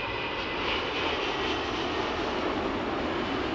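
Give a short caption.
Wide-body jet airliner on final approach passing close, its engines giving a whine with whistling tones that waver in pitch.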